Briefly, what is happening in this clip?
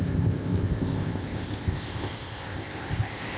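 Wind buffeting the microphone of a camera riding on a moving road bike, a steady gusty rumble.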